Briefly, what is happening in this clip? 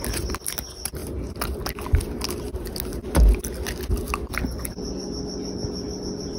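A small Havanese dog chewing and biting bone marrow treats: irregular small smacks and crunches, with a few sharper bites, over a faint steady hum.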